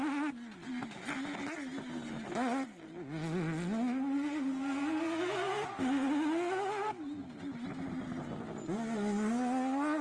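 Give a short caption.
Rally car engines revving hard on a dirt stage. The pitch climbs through each gear and drops sharply at every shift or lift, over tyre and gravel noise as the cars slide through corners.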